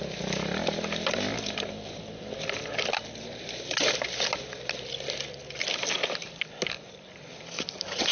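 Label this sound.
engine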